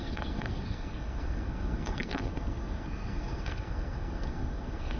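A few sharp clicks and snaps, about half a second in and again around two seconds in, as a collapsible silicone coffee dripper is pulled open and handled. Under them is a steady low rumble of running water.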